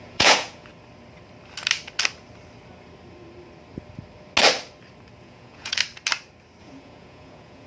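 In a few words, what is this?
airsoft pistol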